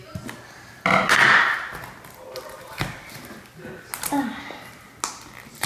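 A plastic toy-packaging wrapper torn open in one sharp rip about half a second in, followed by faint rustling and small taps. A child says a brief "Oh" near the end.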